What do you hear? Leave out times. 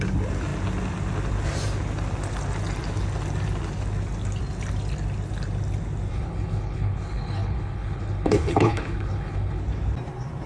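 Chop suey sauce mix poured from a glass bowl into a wok of vegetables.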